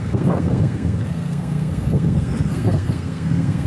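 A motorcycle's engine running steadily at low speed with road and wind noise, a continuous low hum with a few faint knocks.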